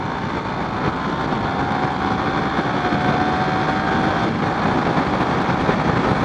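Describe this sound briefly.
Motorcycle being ridden at road speed: steady wind noise rumbling over the microphone, with a faint engine whine that climbs slowly in pitch.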